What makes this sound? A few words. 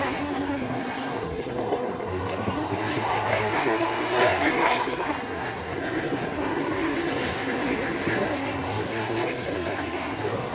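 aircraft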